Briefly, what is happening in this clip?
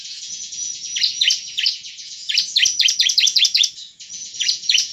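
Bar-winged prinia (ciblek) singing: repeated bursts of rapid, sharp chirps with short pauses between them.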